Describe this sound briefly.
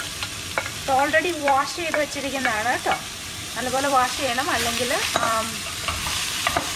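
A spatula stirring fresh spinach leaves into mushrooms frying in a non-stick pan, over a steady sizzle.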